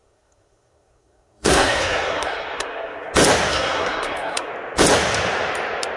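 Three shots from a Browning BAR Match semi-automatic rifle in .308 fitted with a muzzle brake, starting about a second in and fired about a second and a half apart. Each shot has a long echo dying away, with short metallic pings between the shots.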